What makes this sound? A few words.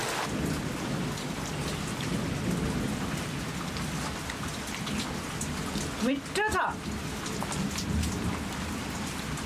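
rain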